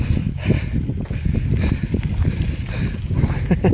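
Wind buffeting the microphone with a constant low rumble, over regular crunching footsteps on a gravel dirt road.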